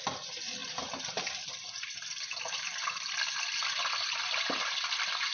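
Wet chicken leg sizzling in hot oil as it shallow-fries: a steady dense hiss with fine crackling and a few sharper spatter pops.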